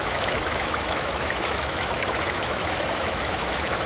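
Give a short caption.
Water flowing steadily in a continuous, even rush, with a low hum underneath that fades and swells.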